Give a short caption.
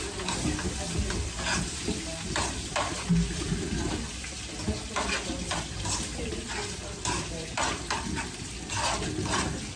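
Canned corned beef frying in a non-stick pan with a steady sizzle, while a utensil stirs and breaks it up, scraping and tapping against the pan again and again.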